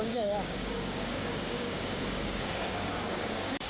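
A few spoken words, then a steady hiss and low hum of shop background noise that cuts off abruptly near the end.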